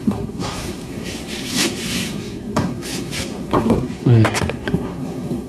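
Program selector dial of a front-loading washing machine being turned by hand, giving a run of small clicks and knocks, with a louder cluster about four seconds in.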